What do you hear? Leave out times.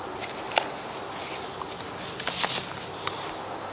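Steady high-pitched chorus of crickets.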